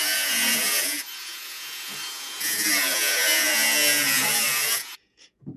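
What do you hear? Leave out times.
Makita angle grinder's cut-off disc cutting through a steel saw blade: a loud, harsh cutting noise with the motor's pitch wavering under load.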